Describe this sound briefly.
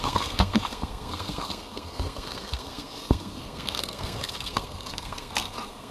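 Handling noises of a wild honeycomb being cut from a tree branch into a plastic bucket.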